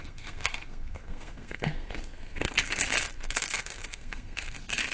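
Small clear plastic zip bag of beads crinkling as it is handled in the hands, in several irregular short bursts.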